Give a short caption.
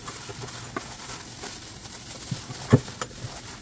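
Plastic bag and thin disposable plastic gloves crinkling while raw meat is squeezed and kneaded into a wet marinade in a stainless steel bowl. A few sharp clicks stand out over the steady rustle.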